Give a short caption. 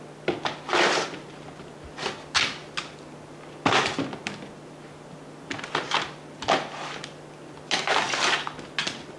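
Dog batting and nosing a plastic track-and-ball cat toy across a hardwood floor.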